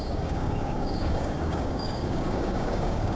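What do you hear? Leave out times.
Riding a Hero XPulse 200 4V motorcycle: steady wind rush and road noise on the rider's microphone, over the bike's single-cylinder engine running. A few short, faint high tones sound in the first part.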